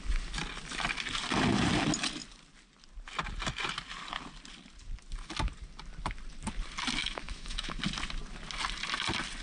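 Long-handled digging tool chopping and scraping into dry, stony earth: irregular crunching scrapes and short knocks of the blade on soil and pebbles, the longest and loudest about one and a half seconds in.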